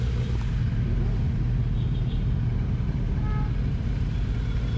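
Royal Enfield Interceptor 650's parallel-twin engine running at a steady cruise with other motorcycles close ahead, heard from the rider's seat as a steady low rumble.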